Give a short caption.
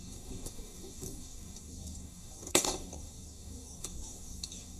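Small metal clicks, taps and scrapes of a precision screwdriver and tweezers working on the metal body of a 1960 Pentax S3 camera as screws and parts come out.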